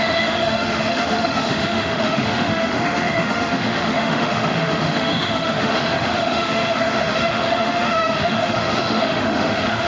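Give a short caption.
Freight train cars rolling past at steady speed, wheels running on the rails, with a steady high whine held throughout.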